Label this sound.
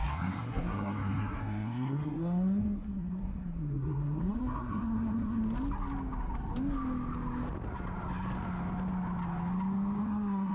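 drift car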